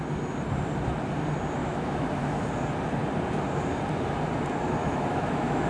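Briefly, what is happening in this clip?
EH500 electric locomotive hauling a container freight train as it approaches, its running rumble of wheels on rail growing steadily louder.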